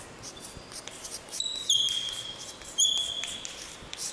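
Writing on a board: light taps, and about three short, high squeaks of the writing tip dragging. The longest squeak comes about two seconds in.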